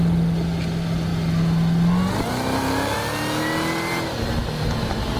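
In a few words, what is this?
car exhaust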